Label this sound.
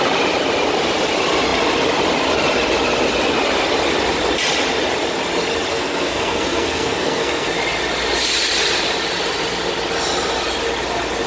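metro train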